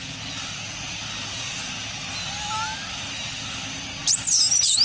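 A macaque's high-pitched scream, wavering up and down for about a second near the end, is the loudest sound. Beneath it runs a steady background hiss, with a couple of faint short chirps near the middle.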